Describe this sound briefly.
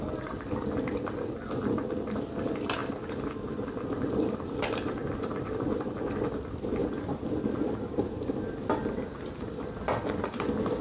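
Coconut-milk fish sauce simmering and bubbling in a wok on a gas burner, a steady bubbling, with a few short light clicks scattered through it.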